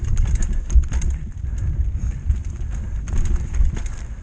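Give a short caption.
Mountain bike rolling fast down a rocky trail: irregular knocks and rattles from the tyres, chain and frame bouncing over stones. Under them is a steady low rumble of wind on the helmet-camera microphone.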